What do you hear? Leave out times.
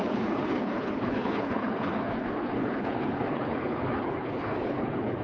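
Formation of BAE Hawk T1 jet trainers, with Rolls-Royce Turbomeca Adour turbofan engines, taking off and climbing away.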